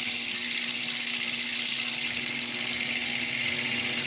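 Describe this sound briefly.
Lathe running with a turning tool cutting into the spinning epoxy-resin and cassette-tape bowl: a loud, steady hiss of the cut over the lathe motor's steady hum.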